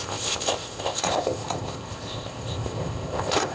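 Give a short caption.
Metal wrenches clinking and clicking against a master-cylinder mounting nut and stud as the nut is loosened.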